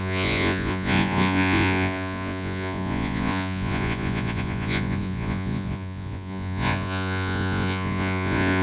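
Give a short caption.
A 2006 Honda TRX450R sport quad's single-cylinder four-stroke engine revving up and down over and over as it is ridden hard on a dirt track, heard from a helmet-mounted camera.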